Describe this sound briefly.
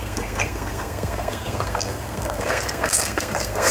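Close-miked eating sounds: a person chewing and slurping Samyang hot chicken instant noodles.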